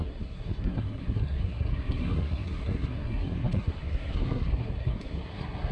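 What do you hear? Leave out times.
Heavy wind buffeting the microphone on a bicycle descending at about 30 km/h, with road noise from the tyres underneath.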